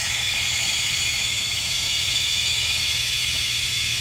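Water hissing steadily out of the original Croydon high-pressure float valve as it refills the cast iron cistern.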